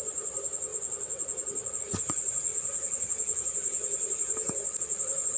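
Insect chirping: a steady, high-pitched trill pulsing about ten times a second, with two faint clicks about two and four and a half seconds in.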